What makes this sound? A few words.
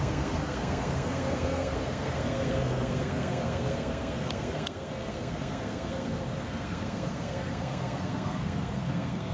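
locomotive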